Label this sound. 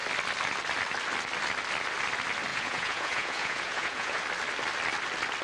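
crowd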